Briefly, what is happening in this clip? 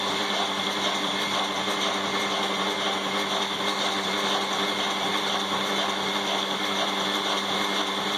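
An old Ruston Hornsby single-cylinder horizontal engine running steadily, belt-driving a flour mill (chakki) as it grinds. The sound is loud and unbroken, with a constant hum under the grinding noise.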